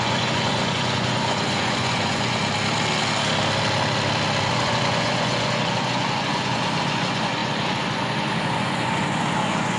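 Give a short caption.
1980s Hero Majestic moped's small two-stroke engine idling steadily, running after being repaired.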